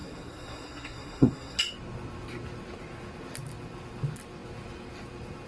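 A metal spoon knocking and clinking against a small glass bowl as butter is worked into a thick paste: a soft thump about one and a half seconds in, a sharp clink right after it, and a few faint ticks later. Otherwise low room tone.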